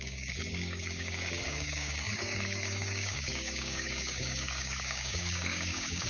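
Curry leaves sizzling in hot mustard oil in a kadhai. The sizzle jumps up just as the leaves hit the oil and then holds steady.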